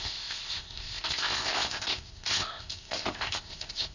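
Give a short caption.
Rustling and crinkling of paper as a photobook is handled, its cover opened and its glossy pages turned, with scattered small clicks and rustles.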